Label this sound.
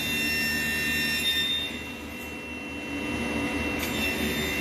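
CNC router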